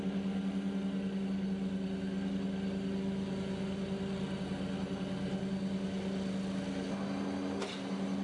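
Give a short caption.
Walker T27i zero-turn mower's Kohler engine and leaf-vacuum blower running as a steady hum.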